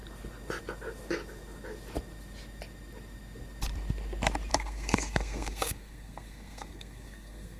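Close rustling and scraping of a sheltie puppy's fur brushing against the camera microphone, with scattered small clicks; loudest from about three and a half to five and a half seconds in.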